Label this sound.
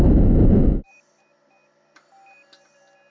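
intro sting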